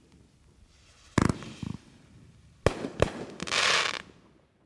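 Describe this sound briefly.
A 500-gram, 20-shot consumer firework cake firing its last shots: a series of sharp bangs as the shells burst, with stretches of hissing, crackling glitter between them.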